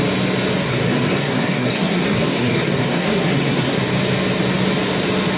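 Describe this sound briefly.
Centrifugal chiller compressor running steadily, a loud machine-room drone with a constant high whine, as the compressor loads up with its pre-rotation vanes opening.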